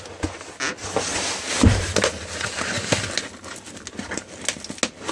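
Cardboard shipping box being handled and torn open: rustling and scraping of cardboard with several sharp knocks, the loudest about two seconds in.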